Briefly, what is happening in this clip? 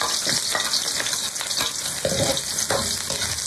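Chopped onions and sliced garlic sizzling in hot oil in a metal wok, with a metal spatula scraping and clicking against the pan as they are stirred.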